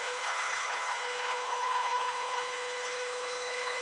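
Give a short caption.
Compact trim router running at full speed in a router sled, its bit skimming the face of a wood slab to flatten it. A loud, steady high whine over the rushing noise of the cut.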